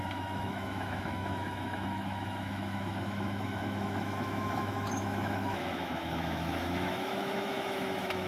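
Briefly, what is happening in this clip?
Caterpillar D6R XL bulldozer's diesel engine working under load with a steady whine, as it pushes brush and debris.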